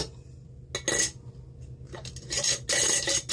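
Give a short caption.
Glass canning jars and metal lids or utensils clinking and knocking together.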